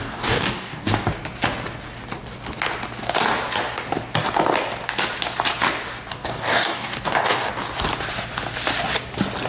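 Scissors cutting packing tape on a small cardboard box, then the cardboard being torn open by hand and a bubble-wrapped item taken out: irregular crackling, tearing and rustling, loudest about halfway through.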